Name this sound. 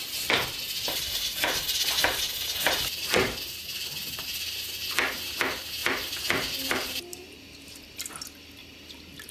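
knife chopping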